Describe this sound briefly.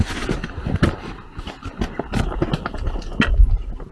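Irregular crunching and clinking of footsteps on loose rock scree, with a steady low rumble underneath.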